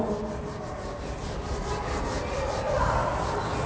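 A sponge eraser wiping marker ink off a whiteboard in quick back-and-forth strokes, a soft repeated rubbing.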